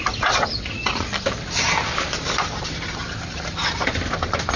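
Pages of a large paper photo album being handled and turned: paper rustling with a few sharp taps, the loudest about half a second in.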